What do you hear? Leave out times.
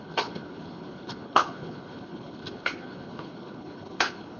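One person clapping slowly.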